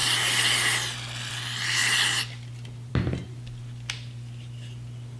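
Aerosol can of non-chlorinated brake parts cleaner spraying through its straw into an AR-15 lower receiver's trigger mechanism to flush out carbon: a steady hiss that stops about two seconds in. Then a single knock and, a second later, a light click.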